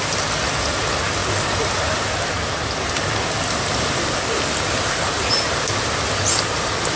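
Hot oil sizzling and bubbling steadily in an aluminium kadai around freshly pressed ribbon pakoda dough. The strong sizzle means the dough is still frying; it is lifted out once the sizzling dies down.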